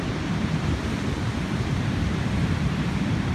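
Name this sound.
wind and surf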